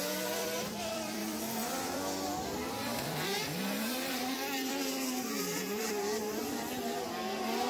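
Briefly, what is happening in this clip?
Several off-road racing buggies' engines revving hard, their pitch repeatedly rising and falling and overlapping as the cars accelerate and lift off round the dirt track.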